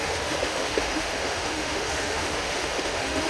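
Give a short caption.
Shallow creek water running steadily over rocks, a constant rushing babble.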